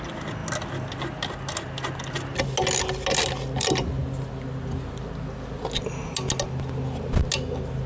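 Socket ratchet clicking as bolts are tightened to fix the pump's bracket to the motor, with scattered metal clicks and knocks. The loudest clicks come in a cluster about three to four seconds in, with one sharp knock near the end.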